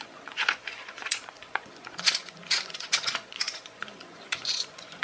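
Small precision screwdriver working screws out of a plastic toy car chassis, with irregular light clicks and scrapes of hard plastic parts being handled.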